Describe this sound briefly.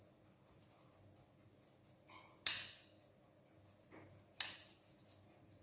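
Crusts being cut off slices of toasted sliced bread.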